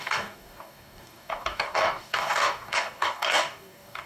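Plastic Rush Hour car and truck pieces clicking as they are slid and knocked along the plastic puzzle tray: one click near the start, then a run of light clacks through the second half.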